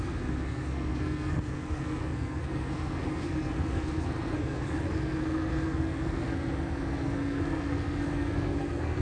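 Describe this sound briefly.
Cabin noise inside a moving route minibus (marshrutka): a steady engine drone with a hum that drifts slightly in pitch, over the low rumble of tyres on the road.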